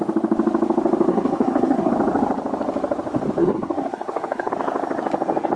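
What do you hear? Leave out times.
Two Boeing CH-47 Chinook tandem-rotor helicopters in flight: the rapid beat of their rotors, growing louder as they approach.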